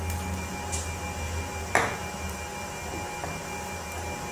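Steady electrical hum with thin, steady high tones over it, and one sharp click about two seconds in as hands handle the lavalier microphone's cable and connectors.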